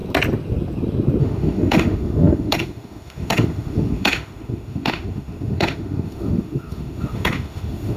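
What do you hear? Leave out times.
Renegade large fixed-blade knife chopping into a standing sapling trunk.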